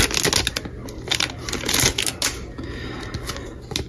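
Foil trading-card pack wrapper crinkling in the hands as it is peeled open and the cards pulled out: a run of short crackles, densest in the first second and again about two seconds in.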